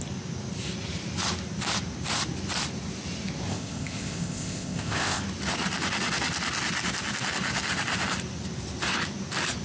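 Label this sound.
scrub brush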